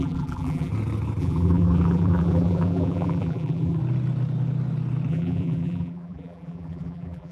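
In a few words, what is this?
car engine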